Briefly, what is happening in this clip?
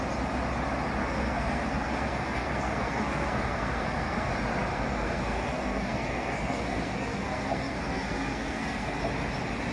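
Steady outdoor background noise, an even rumble and hiss like distant road traffic.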